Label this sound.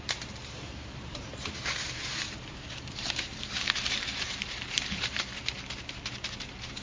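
paper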